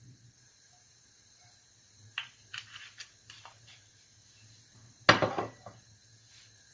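Kitchenware being handled on a counter: a few light clicks and knocks, then about two-thirds of the way in a single louder clatter, over a low steady hum.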